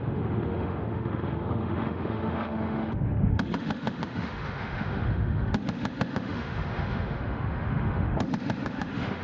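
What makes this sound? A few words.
gunfire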